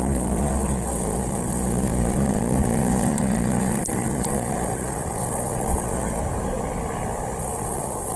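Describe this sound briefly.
Piston aero-engines of First World War replica fighter aircraft droning steadily at a distance.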